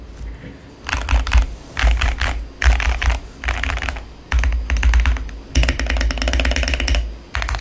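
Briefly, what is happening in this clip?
Typing on an Acrylic67 custom mechanical keyboard with lubed Alpaca linear switches.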